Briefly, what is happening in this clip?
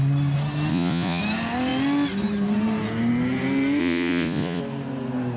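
BMW 3 Series (E36) rally car engine running hard through a tarmac hairpin.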